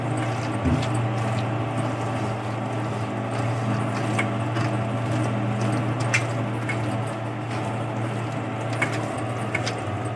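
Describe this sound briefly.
Hands squishing raw chicken pieces in a thick yogurt-and-spice marinade in a steel plate, with scattered sharp clicks against the metal, over a steady hum.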